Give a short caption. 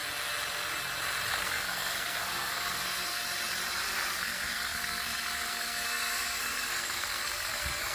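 750-size F3C RC helicopter flying: a steady rotor and drive whine with faint steady tones over low rumble.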